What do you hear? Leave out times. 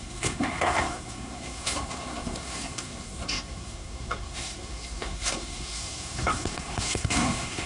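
Sugarcane juice boiling in a large open pan while a long-handled metal skimmer stirs and scrapes through the froth.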